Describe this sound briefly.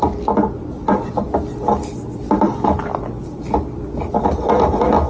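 A mixing utensil stirring a thick dip in a large glass bowl, knocking and scraping against the glass in repeated strokes.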